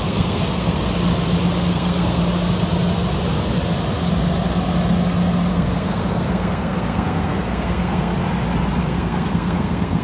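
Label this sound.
passenger train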